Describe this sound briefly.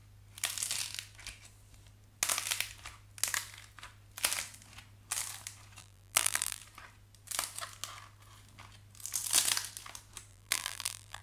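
Kinetic sand moulded into a bear being squeezed and crumbled by fingers.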